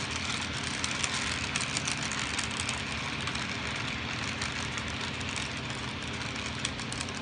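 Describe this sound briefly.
HO-scale model freight train of hopper cars rolling past: a continuous rattling rumble of small wheels on the track.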